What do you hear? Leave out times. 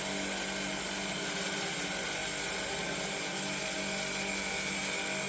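Three-spindle CNC wood lathe turning three wooden blanks at once, its carriage of cutters shaving the spinning wood: a steady machine hum with a strong low tone under the noise of the cutting.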